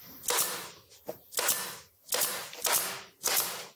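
Pneumatic staple gun firing staples through aluminium flywire into a wooden board. There are about five sharp shots, roughly half a second to a second apart.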